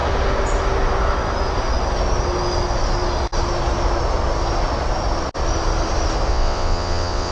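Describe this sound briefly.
Steady background noise with a distant engine drone whose pitch slowly falls, joined by a faint high whine.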